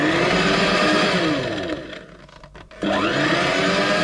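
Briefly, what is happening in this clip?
Electric hand mixer beating cake batter. There are a few faint clicks.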